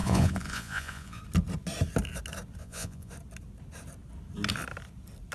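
Wood being handled: boards scraping as they slide across one another and against the fence, with scattered knocks and clicks and one sharp knock near the end.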